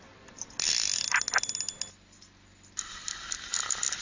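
Daiwa RX 4000 spinning reel clicking as a hooked fish is played on a bent rod. A loud burst of clicking comes about a second in, then a run of rapid, lighter ticks near the end.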